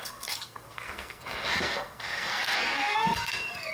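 Dry onion skins rustling and crackling as they are peeled off by hand, with a couple of sharp knocks on the cutting board. Faint gliding tones come in near the end.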